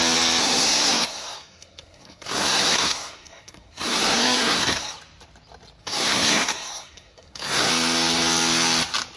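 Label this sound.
rotary hammer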